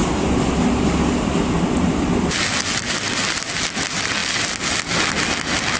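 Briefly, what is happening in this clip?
Stick-welding arc from a 7018 electrode crackling and sizzling steadily while running a vertical-up (3G) weld.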